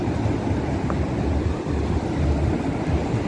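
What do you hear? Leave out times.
Fast-flowing mountain river rushing steadily.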